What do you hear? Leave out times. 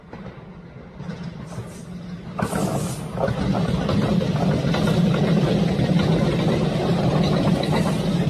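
Kintetsu electric train passing close by, its wheels running on the rails.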